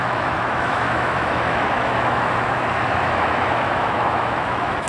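Steady road traffic noise: an even, unbroken rush of passing cars with a faint low hum underneath.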